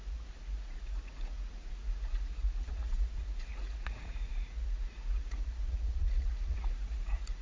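Water lapping against a small fishing boat's hull, heard as a steady low rumble, with a few faint clicks.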